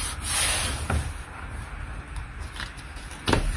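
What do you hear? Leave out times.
Pages of a paperback coloring book being turned and smoothed flat by hand: faint paper rustling and rubbing.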